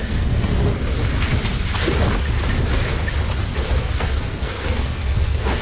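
Wind buffeting a riding mountain biker's camera microphone in a steady low rumble, with frequent small clicks and knocks from the bike jolting over rough ground.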